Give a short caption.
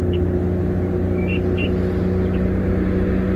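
Electric trolling motor humming steadily at low power, holding the boat in place.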